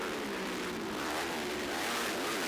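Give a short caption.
Several motocross bike engines revving hard, their overlapping notes rising and falling as the riders take a jump on the dirt track.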